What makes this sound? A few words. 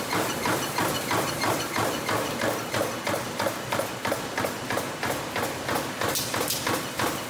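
machinery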